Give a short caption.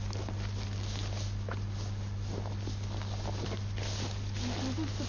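Footsteps crunching through dry grass and dry branches crackling and snapping as they are handled at a brush pile, in irregular sharp strokes.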